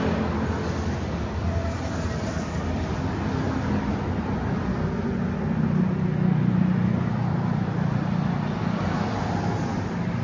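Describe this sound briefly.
Busy city road traffic: a steady hum of engines and tyres, with several vehicles passing close by one after another.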